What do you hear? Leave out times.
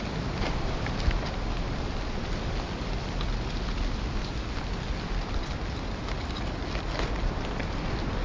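Steady rain falling, an even hiss dotted with scattered drop ticks.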